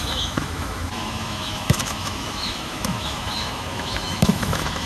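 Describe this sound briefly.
A football being kicked hard: sharp thuds.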